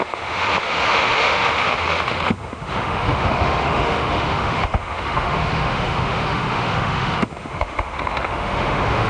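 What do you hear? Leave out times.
Aerial firework shells bursting one after another, a continuous loud din of booms and crackling broken by several abrupt short gaps.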